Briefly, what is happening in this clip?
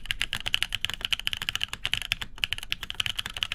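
Fast, continuous typing on a CannonKeys Devastating TKL mechanical keyboard with lubed Cherry Blossom linear switches, an FR4 plate and PBT keycaps, in a case with no foam. A few brief pauses break the stream of keystrokes.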